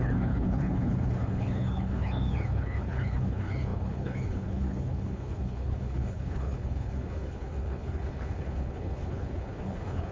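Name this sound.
gull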